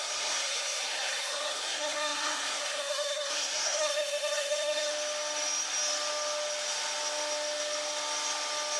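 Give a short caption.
Three-spindle panel furniture CNC router cutting a board: a loud, steady rushing noise of the spindles and cutters working the board.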